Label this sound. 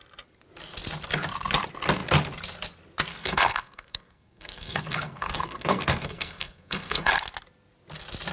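reloading press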